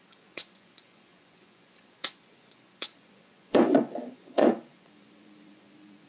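Handling noises of a pencil turned in the fingers: a few light clicks and taps, then two louder knocks a little past three and a half and four and a half seconds in. A faint steady hum starts just after the second knock.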